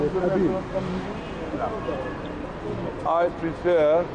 :jaramanah: :at the concrete skeleton: - ten
Syria, October 2008